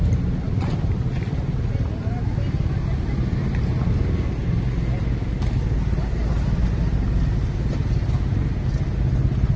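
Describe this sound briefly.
Street sound: indistinct voices of passers-by over the steady low sound of traffic, cars and a motorcycle among them, with a few small knocks.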